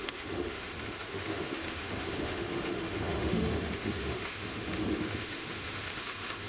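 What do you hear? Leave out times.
Rain falling on roofs and garden, a steady hiss with low rumbles of thunder underneath.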